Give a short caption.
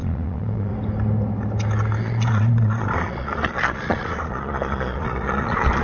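Skateboard wheels rolling over rough asphalt, a gritty rumble with occasional small clicks that grows louder as the board comes closer.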